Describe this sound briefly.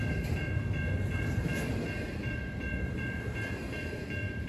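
Double-stack container well cars of a freight train rolling past close by. Their wheels rumble heavily on the rail, with clickety-clack knocks, and a faint steady high-pitched squeal runs under the noise.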